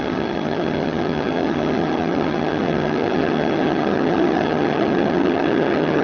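A train approaching, its steady rumble growing gradually louder, with a faint steady high whine running over it.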